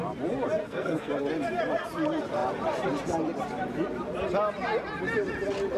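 Several voices talking over one another in continuous chatter.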